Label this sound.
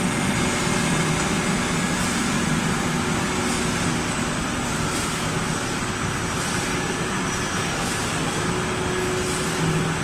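glass furnace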